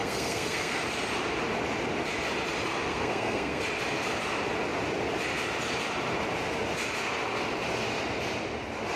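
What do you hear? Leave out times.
New York City subway train running along the track, its wheels rumbling steadily on the rails, heard from aboard.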